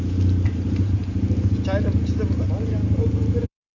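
The engine of an Afghan-built sports car idling with a steady low hum, with voices nearby, until the sound cuts off suddenly near the end.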